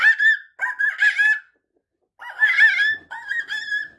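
High-pitched, warbling monkey-like chatter voicing the toy monkey, in four short bursts with brief pauses between.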